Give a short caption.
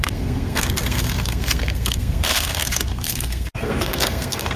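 Plastic candy wrappers and bags crinkling as a hand rummages through them, irregular sharp crackles over a steady low rumble.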